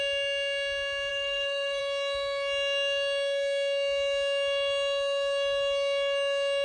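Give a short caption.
Outdoor tornado warning siren sounding a steady tone that holds one pitch throughout: the alert signal meaning seek shelter now, a tornado has been spotted.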